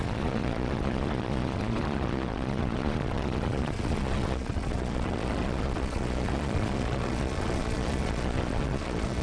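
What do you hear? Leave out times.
Multirotor drone's electric motors and propellers buzzing steadily, picked up close by the on-board camera's microphone.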